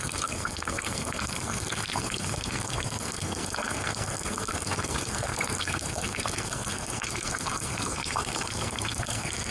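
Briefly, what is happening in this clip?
Water pouring steadily from a spout into a full metal basin, trickling and splashing without a break as the basin overflows.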